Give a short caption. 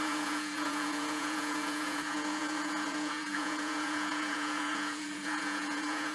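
Small metal lathe running with a steady hum while a turning tool cuts a small metal pin.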